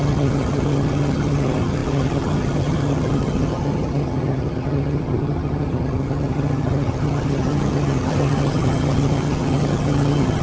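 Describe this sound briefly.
Peterbilt 389 semi truck cruising at highway speed, heard inside the cab: its Caterpillar C15 diesel runs with a steady low drone over road and tyre noise.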